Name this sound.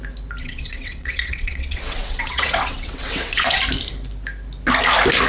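water splash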